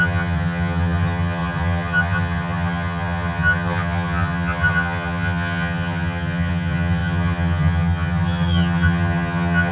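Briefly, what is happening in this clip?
Wind buffeting the microphone, a steady low rumble throughout.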